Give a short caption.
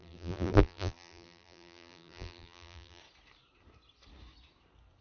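A dog eating meat from a bowl, with faint small clicks and rustles of handling and chewing.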